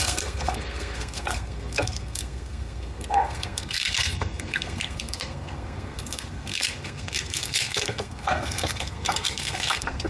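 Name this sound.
masking tape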